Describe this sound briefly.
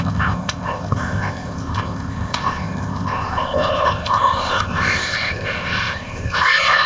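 An animal calling over and over in short rising-and-falling cries, about ten of them, several in close pairs, with faint clicks of wet clay being handled.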